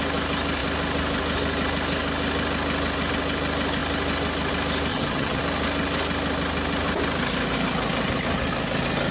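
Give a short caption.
A car engine idling steadily at the closed crossing.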